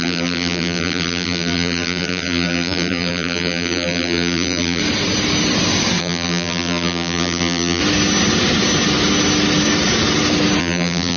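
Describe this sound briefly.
Haffner DGS 187 double mitre saw running, its 3 kW motors spinning the 500 mm blades free: a steady rushing whir.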